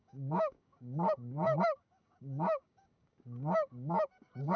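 Goose call blown hard in imitation of Canada geese to draw flying geese in: seven loud honks, each breaking sharply upward in pitch, in an uneven rhythm.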